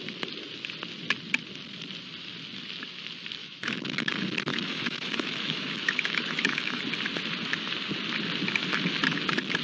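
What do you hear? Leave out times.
Heavy rain pouring down in a storm.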